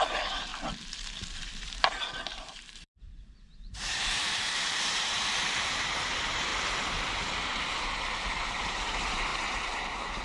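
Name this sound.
frying rice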